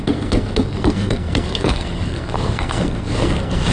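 Shoe-shine brush worked quickly over a leather shoe: a fast run of short strokes, about four to five a second, that thins out to a few scattered strokes about two seconds in.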